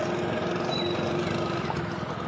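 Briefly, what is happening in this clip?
Street traffic.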